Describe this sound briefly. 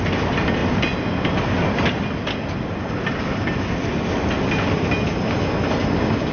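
Freight train of boxcars rolling steadily past, a continuous rumble of steel wheels on the rails.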